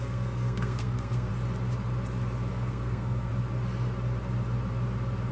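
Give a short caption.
Steady low electrical or mechanical hum without a break.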